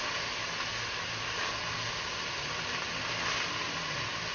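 Fried rice frying in a pan over a propane gas burner: a steady hiss with a low hum underneath.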